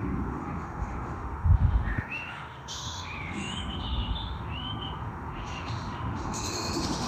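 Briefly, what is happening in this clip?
Several songbirds chirping and singing in short, scattered phrases over a steady low background noise.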